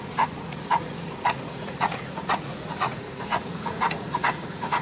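1.5-inch-scale Little Engines ALCO Northern (4-8-4) live steam locomotive under way. Its exhaust chuffs evenly at about two beats a second, with a light steam hiss between beats.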